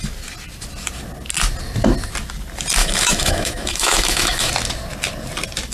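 A foil 2020 Panini Phoenix football card pack wrapper is torn open and crinkled by hand, in a few sharp rips and crackles. The loudest come about two seconds and four seconds in.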